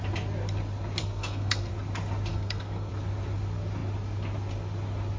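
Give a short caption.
Beko WTK front-loading washing machine tumbling a wash load: a steady low hum, with irregular clicks and taps from the load turning in the drum.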